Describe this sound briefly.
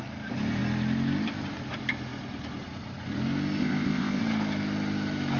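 Suzuki SJ (Samurai) off-roader's engine revving up and dropping back again and again as it crawls over rock, with a few short sharp knocks along the way.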